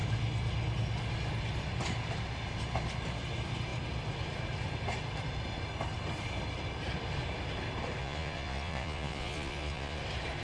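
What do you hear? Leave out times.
Passenger coaches rolling past, their wheels clattering over rail joints in a steady rumble with an occasional sharper knock.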